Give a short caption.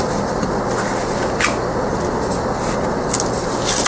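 Thick gilt-edged tarot cards being handled and laid down on a cloth, with a few light, sharp clicks of card against card.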